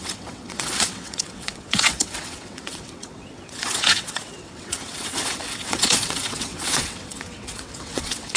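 Wild sweet bamboo shoots snapped off by hand at the base, about six sharp cracks a second or two apart, over the rustle of dry bamboo leaves.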